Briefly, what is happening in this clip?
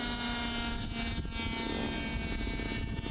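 Radio-controlled model helicopter flying.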